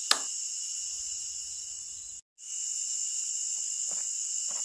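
Steady high-pitched insect chorus, with a sharp click a moment in and a run of soft light clicks in the second half as a finger handles a thin metal model railway rail. The sound cuts out for an instant midway.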